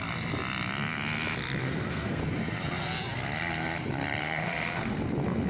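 Dirt bike engines racing on a dirt track, revving up and falling back as the riders accelerate and shift. Two clear rising whines stand out, about a second in and again around four seconds in.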